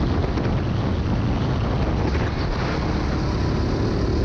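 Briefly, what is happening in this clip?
Go-kart engine running hard, its pitch rising again and again as the kart accelerates out of corners and along the straights, over a heavy steady rumble of wind and track noise on the onboard microphone.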